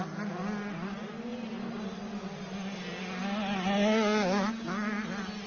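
85cc two-stroke motocross bikes revving hard through a corner, their engine pitch rising and falling in quick throttle blips over a steadier engine note, loudest near the middle as they come closer.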